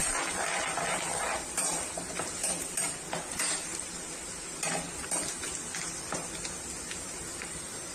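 Garlic, mustard seeds, cumin and dried red chillies sizzling in hot oil in a kadai, with a steady hiss. A metal spatula stirring them makes irregular sharp clicks and scrapes against the pan.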